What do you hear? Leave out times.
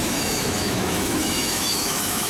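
Freight train cars rolling past on steel wheels, a steady rumble overlaid with thin, high-pitched wheel squeal.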